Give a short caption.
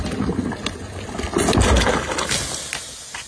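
Food-preparation handling sounds: a string of separate knocks, clatters and splashes of water.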